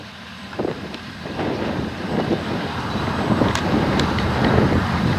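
Self-propelled potato harvesters running in the field: a steady engine and machinery rumble that grows louder as a Dewulf RA 3060 harvester comes close, with a few sharp clicks about three and a half seconds in.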